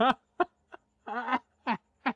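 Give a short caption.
A man laughing hard, like a donkey: a run of short loud whoops broken by wheezy, breathy gasps.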